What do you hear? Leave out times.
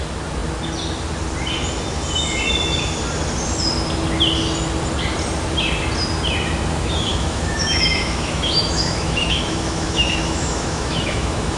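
Songbirds chirping and singing outdoors, many short calls one after another, over a steady low hum.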